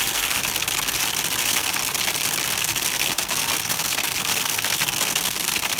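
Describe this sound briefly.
Hail and heavy rain pelting a vehicle's windshield and roof, heard from inside the cab: a loud, steady, dense clatter of small impacts with wind noise.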